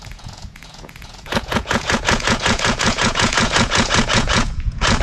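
Airsoft rifle firing on full auto, with fast, even shots at about nine or ten a second. A burst of about three seconds is followed by a short pause and then a brief second burst of about four shots.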